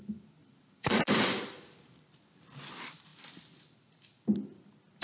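Pneumatic micro-brad nailer firing twice, about half a second in and again near the end, driving brads into a wooden filler strip on a vanity cabinet. Each shot is a sharp crack followed by a brief hiss of exhaust air.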